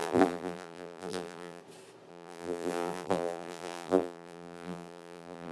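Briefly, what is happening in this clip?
A metal fire alarm control panel cabinet being pulled out of its cardboard box: cardboard scraping and rustling, with irregular knocks and thumps of the cabinet against the box.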